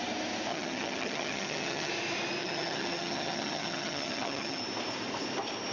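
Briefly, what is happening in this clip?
British Rail Class 56 diesel locomotive, with its Ruston-Paxman V16 engine, running past at the head of a freight of tank wagons.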